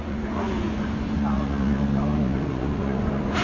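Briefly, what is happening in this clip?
Supercar engines running steadily as the cars drive past slowly on the hill climb, with people talking.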